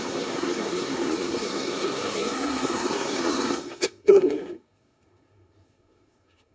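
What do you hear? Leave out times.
Handheld hair dryer running steadily with a plastic water bottle fitted over its nozzle: a steady hum of air under a motor tone.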